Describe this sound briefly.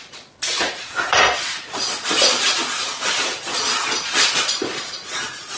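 A few knocks and clatters as an air fryer basket is handled and set down.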